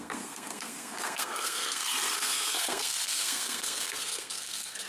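Close handling noise: rustling and scraping with scattered sharp clicks, loudest about two to four seconds in.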